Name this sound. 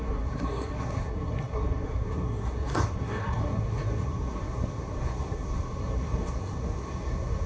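knife impact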